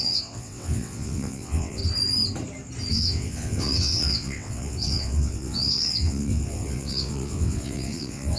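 A baby pigeon (squab) peeping in short, high squeaks about once or twice a second while flapping its wings, the begging display of a hungry young pigeon being hand-fed.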